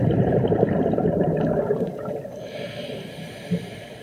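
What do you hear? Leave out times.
Scuba regulator breathing heard underwater.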